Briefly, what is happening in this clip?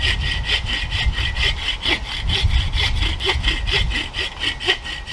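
Hand bow saw cutting through the trunk of a dead, dry standing maple to fell it.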